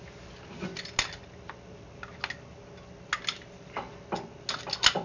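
Irregular metallic clinks and taps from a steel C-clamp and an old brake pad being set against a rear disc brake caliper, ready to press the piston back. About a dozen sharp knocks, the loudest near the end.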